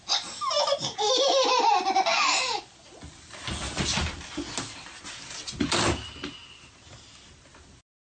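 Baby laughing, a rising squeal near the start and then a run of giggles over a couple of seconds, with a few short knocks and a louder one about six seconds in.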